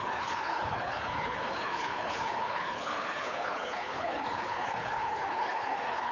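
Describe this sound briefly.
A basketball dribbling on a hardwood gym floor, short knocks repeating through a steady din of crowd chatter echoing in the gymnasium.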